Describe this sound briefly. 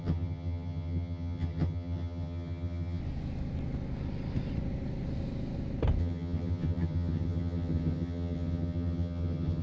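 BMW F31's engine idling steadily, heard from inside the cabin.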